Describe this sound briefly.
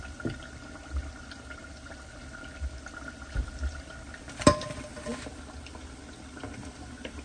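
Hot cooking oil sizzling and crackling in a deep fryer.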